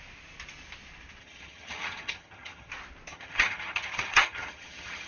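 Frosted vinyl window film and its plastic backing sheet crinkling and crackling as they are handled and pressed flat onto wet glass: irregular sharp crackles from about two seconds in, the loudest a single sharp crack near the end.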